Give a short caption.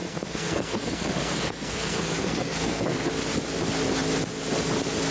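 Motorboat engine running at cruising speed, its steady note shifting slightly in pitch now and then, with water rushing past the hull and wind buffeting the microphone.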